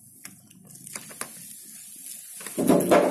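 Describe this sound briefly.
Paper instruction sheet being handled and lifted off a washing machine's glass lid.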